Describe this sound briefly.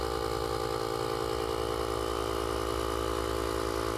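Built-in air compressor of a JFEGWO 6000A portable jump starter running steadily as it pumps up a car tyre, a constant mechanical hum.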